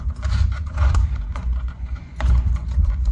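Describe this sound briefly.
Steel chainsaw chain clicking and rattling irregularly as its links are fed by hand around the bar and into a tight guide-bar groove.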